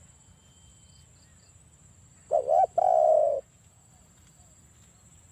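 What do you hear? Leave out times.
Spotted dove (tekukur) cooing.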